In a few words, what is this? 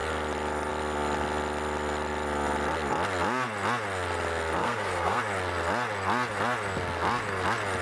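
RC car engine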